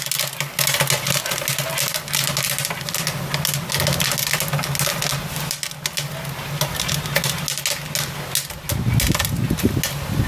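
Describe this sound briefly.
Jiffy Pop popcorn kernels popping in the foil pan over a wood fire: a dense, irregular stream of sharp pops and crackles with only brief lulls.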